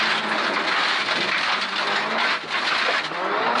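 Rally car driven hard on a loose gravel road, heard from inside the cabin: the engine's note under a dense hiss and rattle of gravel thrown against the underbody and wheel arches. The engine note shifts near the end.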